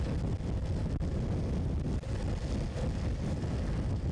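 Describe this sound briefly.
Loud, steady wind rush buffeting the microphone at downhill longboarding speed, over a low rumble of skateboard wheels rolling on asphalt.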